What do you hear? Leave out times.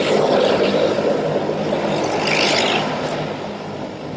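Aircraft engine noise.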